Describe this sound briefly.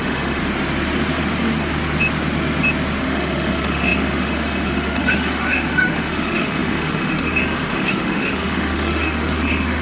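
Short high beeps, a dozen or so at irregular intervals, from keys being pressed on a Starfire CNC plasma controller's keypad, over a steady, loud machinery drone with a low hum.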